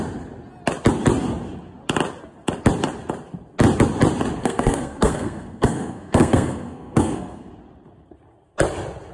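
Consumer firework cake firing shot after shot, each shot a sharp bang followed by crackling. The bangs come about two a second, stop about seven seconds in, and two last bangs follow near the end.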